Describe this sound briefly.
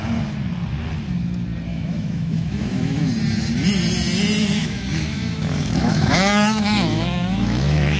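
Small youth motocross bikes' engines running and revving on a dirt track, the pitch rising and falling as riders accelerate and ease off.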